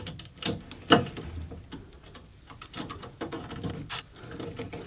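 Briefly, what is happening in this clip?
Small metal parts being handled on a CNC machine's aluminium frame: irregular clicks, taps and scrapes from a screwdriver at the stepper motor mount and from a bearing and locking collar being fitted onto the threaded Acme lead screw.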